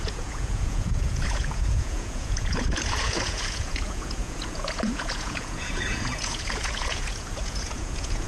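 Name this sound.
fish splashing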